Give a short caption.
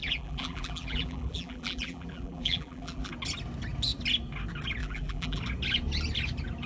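A flock of budgerigars chattering: a continuous stream of many short, overlapping chirps and calls.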